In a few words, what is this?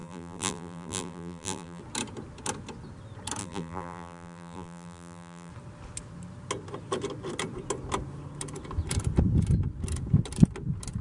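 chainsaw chain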